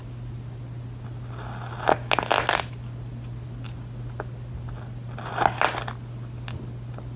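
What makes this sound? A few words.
sand cutting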